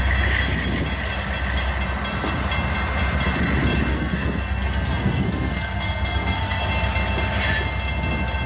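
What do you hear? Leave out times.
Loaded coal hopper cars of a freight train rolling past on the rails in a heavy, steady rumble.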